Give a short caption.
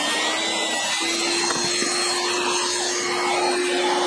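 Portable table saw ripping a 2x12 board into 3-inch strips.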